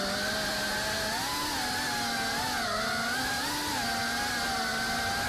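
GEPRC Cinelog 35 FPV drone's brushless motors and propellers whining loudly, the pitch dipping and rising a few times with the throttle, then dropping and cutting off abruptly near the end as the motors stop.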